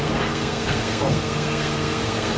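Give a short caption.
A man chewing a mouthful of roast chicken with his mouth closed, with faint soft mouth sounds over a steady electrical hum.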